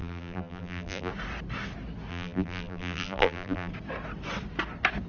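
Utility knife scraping through the paper face of a drywall sheet in repeated short strokes, then a few sharp cracks in the second half as the board is bent and snapped along the score.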